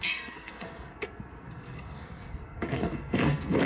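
Hard plastic propane-tank cover being handled and set back down over the tanks. There is a short high squeak at the start and a click, then a run of loud knocks and scrapes near the end as the cover goes on.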